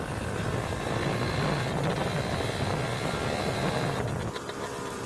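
Engine of a Jianshe off-road machine running hard under throttle as it is ridden along a dirt track. About four seconds in, the throttle is closed and the engine drops to a quieter, steadier note.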